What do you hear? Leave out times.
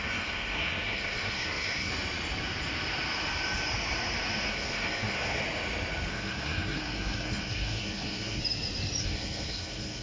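Hitachi Class 800 Azuma bi-mode train passing close at low speed on diesel power: the steady rumble of its underfloor engines and wheels on the rails.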